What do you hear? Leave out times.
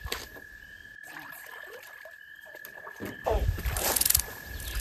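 Pondside outdoor sounds over several quick cuts.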